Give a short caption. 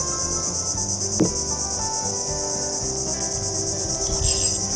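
A steady, high-pitched insect chorus drones without a break. A few light knocks come through underneath it.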